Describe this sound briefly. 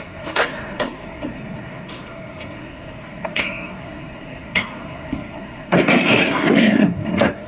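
Air fryer crisper plate and basket being handled.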